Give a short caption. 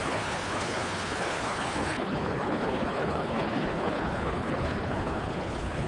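Mountain stream water flowing steadily, a constant rushing noise.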